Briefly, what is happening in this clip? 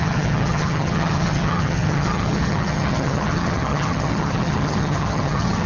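Diesel locomotive engines running steadily under a loud, even noise of rail-yard machinery.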